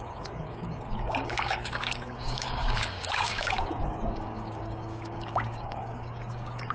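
Water splashing and trickling in quick irregular bursts, a busy run of about three seconds starting just over half a second in and a few more splashes near the end, over a steady low hum.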